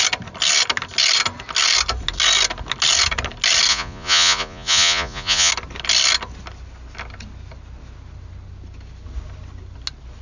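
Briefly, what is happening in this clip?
Ratchet wrench working a 1/2-inch-drive impact stud extractor in short back-and-forth strokes to unscrew a sheared-off M10 alternator stud.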